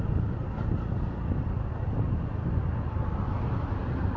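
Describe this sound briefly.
Steady rumble of wind and road noise from riding along an open highway, with a faint steady hum from the vehicle running underneath.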